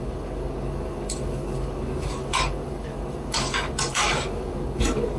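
Scattered light clicks and taps from hands handling an opened toggle cord switch and lamp cord: a couple of single clicks, then a quick cluster of them in the second half.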